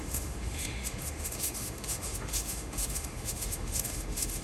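Oiled hands squeezing and patting a ball of mashed plantain dough, making many small, irregular sticky clicks and squishes.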